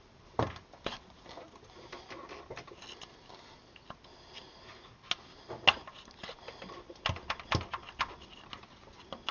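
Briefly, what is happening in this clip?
Irregular clicks, light knocks and metallic taps of hand tools as a screwdriver works at the rubber plug in the flywheel housing of a 24-valve Cummins diesel, the opening for the engine barring tool.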